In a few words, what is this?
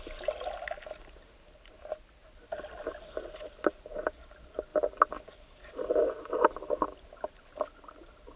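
water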